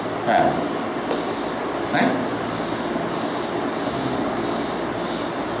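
Insect chirping in a steady, fast, even high-pitched pulse, like a cricket's, under the room's background.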